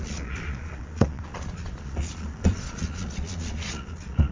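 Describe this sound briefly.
A hand rubbing back and forth across the painted trunk lid of a Mazda MX-5, skin dragging on the paint, with a few sharp clicks along the way.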